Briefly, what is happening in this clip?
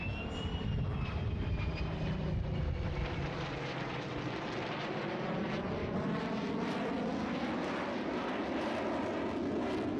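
Loud jet noise from an F-35A's F135 turbofan, mixed with the piston engines of a P-51D Mustang and an A-1 Skyraider, as the formation flies past.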